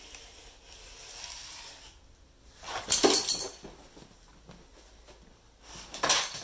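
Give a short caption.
A Vizsla dog moving about on a hardwood floor as it hunts a hopping bug, its claws clicking and scuffling in short bursts.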